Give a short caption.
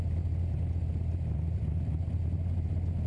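Drag-race Ford Mustang's engine running loud and steady at the starting line.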